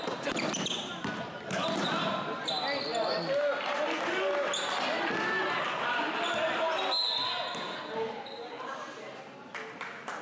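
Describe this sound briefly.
Basketball game in a large echoing gym: the ball bouncing on the hardwood court, with short high sneaker squeaks and players and spectators talking and shouting throughout.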